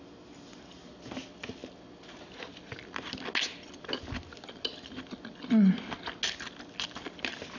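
Mouth sounds of a person biting and chewing sauce-covered seafood boil food: soft wet clicks and smacks, with a sharper bite about three and a half seconds in and a short hum about five and a half seconds in.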